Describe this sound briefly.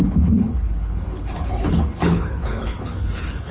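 Metal wok clanking and knocking against a gas stove's pan grate as it is handled, lifted and set back down.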